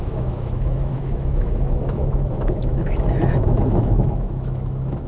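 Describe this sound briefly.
Vehicle driving slowly over a rutted, muddy dirt road, heard from inside the cabin: a steady low engine hum and tyre rumble.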